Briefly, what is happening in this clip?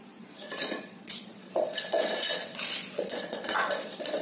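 Dry instant noodles being crumbled by hand.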